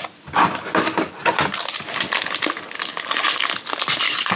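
Foil wrapper of a 2011 SP Authentic football card pack crinkling and tearing as it is ripped open: a quick run of crackles starting about half a second in and growing busier toward the end.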